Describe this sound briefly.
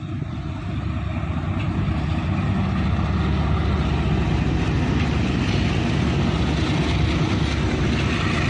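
Two WDG4G diesel-electric locomotives, each with a GE Evolution 12-cylinder diesel engine, running past under power with a deep, loud engine rumble. It swells as they draw level and eases off as the train's covered freight wagons roll by on the rails.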